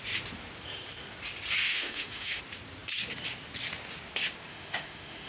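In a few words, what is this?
rustling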